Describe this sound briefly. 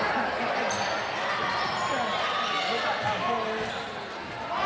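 Basketball being dribbled on a hardwood gym floor during play, with indistinct voices of players and spectators echoing through the hall.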